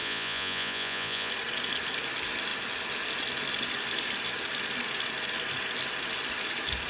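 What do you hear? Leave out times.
Tap water running steadily from a bathroom faucet into the sink basin, an even, unbroken splashing hiss.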